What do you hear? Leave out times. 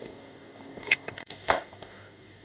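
A few light, sharp clicks and knocks from handling small tools and wire on a workbench while a wire is soldered to a switch terminal.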